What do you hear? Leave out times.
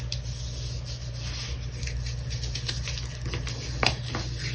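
Caked Comet cleanser powder crushed between fingers with long acrylic nails: a scatter of faint, irregular crackles as the chunks break and crumbs and dust fall onto the pile, over a steady low hum.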